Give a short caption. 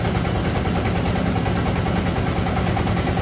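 A motor engine running steadily and loudly, in several stretches joined by abrupt cuts.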